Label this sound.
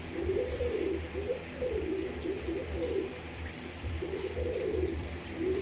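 pigeon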